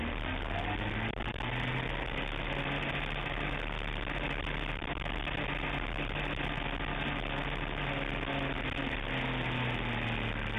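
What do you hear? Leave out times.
Sportbike engine heard onboard at track speed.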